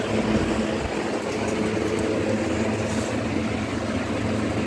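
Steady mechanical hum with an even whooshing noise, the sound of an electric fan running in the room.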